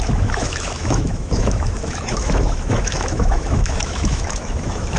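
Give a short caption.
Sea kayak paddling: water splashing and sloshing around a sit-on-top kayak with each paddle stroke, over steady wind rumble on the microphone.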